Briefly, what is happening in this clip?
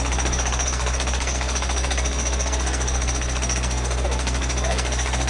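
Rapid, steady hammering from a hydraulic hammer on a mini excavator's arm, driving a steel foundation pier into the ground, over the hum of the excavator's engine.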